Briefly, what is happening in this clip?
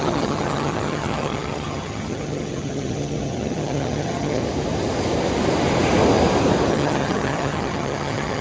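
Sea waves breaking.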